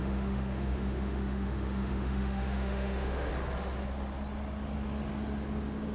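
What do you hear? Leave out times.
Vintage tractor engine running steadily as the tractor comes along the lane and passes.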